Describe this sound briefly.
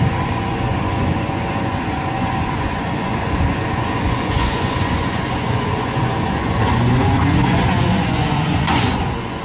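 Garbage truck running at the kerb with a steady engine and hydraulic hum.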